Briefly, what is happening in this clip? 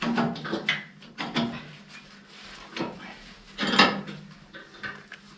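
Irregular clanks and knocks of a steel bar against the log and the sawmill's steel bed as the log is worked into position.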